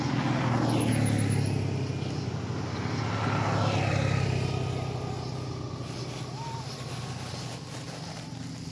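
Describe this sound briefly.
Road vehicles passing: two go by.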